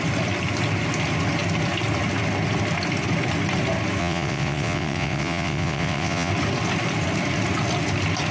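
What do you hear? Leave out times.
Chicken wings deep-frying in a small pot of hot oil: a steady sizzle while they are stirred with a wooden spatula.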